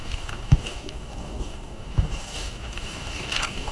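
Water sloshing against the side of a plastic kayak as a smallmouth bass is released by hand, with two dull knocks on the hull and a short splash near the end as the fish goes.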